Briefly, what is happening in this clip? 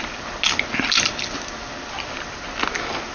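A person biting and chewing chicken wings, with short, sharp crunches and mouth clicks coming at irregular intervals.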